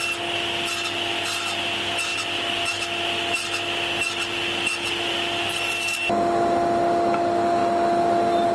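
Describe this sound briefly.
Table saw running, its blade nibbling a tenon into an ash handle blank in repeated passes: a steady motor and blade whine with the rasp of the blade cutting the wood.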